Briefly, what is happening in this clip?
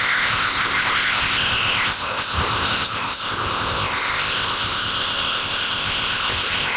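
Racing kart engine running on track, heard from a helmet-mounted camera under heavy wind rush, with its higher engine note coming and going.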